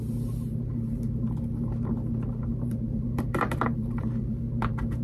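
Plastic pouch of dry malt extract crinkling faintly as it is shaken and tapped empty over the fermentation tank, with a couple of louder crinkles a little past halfway and a quick run of small ticks near the end. A steady low hum sits underneath.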